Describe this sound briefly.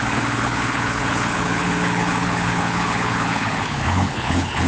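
Diesel engine of a Tatra 815 trial truck running hard under load as the truck ploughs through a muddy pond.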